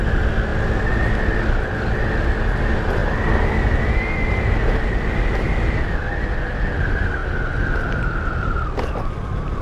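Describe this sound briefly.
Boom PYT Revolution 50cc scooter engine and belt drive under way.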